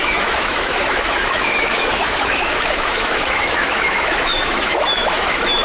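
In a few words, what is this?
stream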